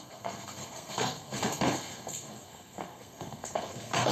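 Cardboard and plastic toy packaging being handled: irregular rustles, scrapes and knocks, with a louder knock about four seconds in as the long box is lifted.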